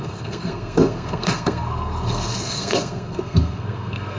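Handling noise as a product box is opened: a few sharp clicks and taps over faint room noise.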